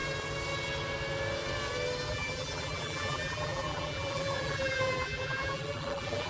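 A stuck tow truck revving with its drive wheels spinning in deep snow, giving a steady high whine over a low engine rumble; the whine wavers and dips briefly in pitch about five seconds in.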